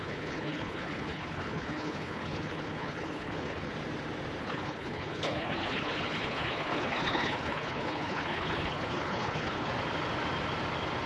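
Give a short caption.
Caterpillar 3406B diesel in a Peterbilt cabover being started.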